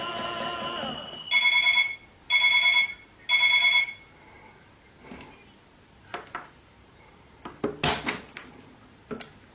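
Toy Klein Miele Softtronic washing machine signalling the end of its wash with three loud beeps, each about half a second long. Then come several clicks and a sharp clunk about eight seconds in as its door latch is released and the door is opened.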